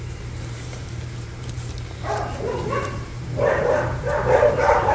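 Several dogs barking in the background, both household dogs and neighbours' dogs answering each other. It starts about two seconds in and carries on as a run of repeated barks.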